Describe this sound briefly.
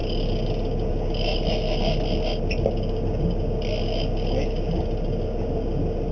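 Steady hum of the fishing boat's engine running, with intermittent scraping and rattling from the rod and reel as an angler fights a large amberjack.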